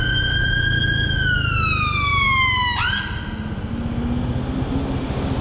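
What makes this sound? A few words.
siren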